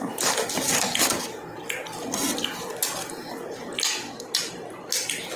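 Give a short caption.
Close-up eating sounds: wet chewing and mouth clicks with a steady patter of short, sharp crackles and clicks as roast chicken and skewered pork barbecue are torn apart by hand and bitten.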